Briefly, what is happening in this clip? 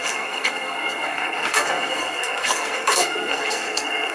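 Small clicks and taps of a metal tool and fingers working at the motor pulley and drive belt of a Chinon Sound 8000 Super 8 projector.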